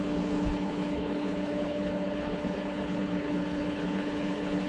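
Parweld XTM 211Di inverter welder switched on and idling, giving a steady hum of a few fixed tones over a constant hiss from its cooling fan.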